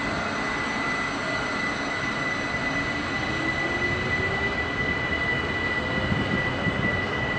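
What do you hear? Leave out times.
ÖBB Talent electric multiple unit pulling out of the station, a steady high whine running throughout.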